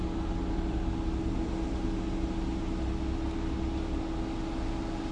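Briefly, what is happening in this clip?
SUV driving slowly over a rocky dirt trail: a steady engine and fan hum.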